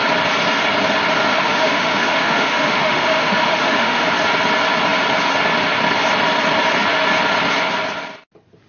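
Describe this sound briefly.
Homemade wood lathe running steadily, its motor humming, while hand-held sandpaper rubs against the spinning wooden stair baluster.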